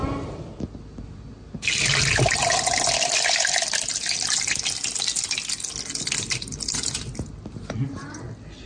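Curdled milk (chhena and whey) poured from a pan into a steel mesh strainer, the whey splashing loudly into the pot below. The pour starts about one and a half seconds in, then eases to a trickle and drips as the curds drain.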